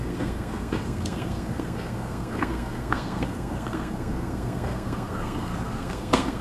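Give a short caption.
Oreo sandwich cookies being chewed, with a dozen or so faint irregular crunches and clicks over a steady low room hum.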